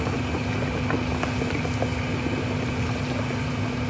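Steady low drone of outdoor barrel cook stoves with electric blower fans at their bases, a steady hum over a rumble, while big woks of stock boil on them. A few light clicks of kitchen work.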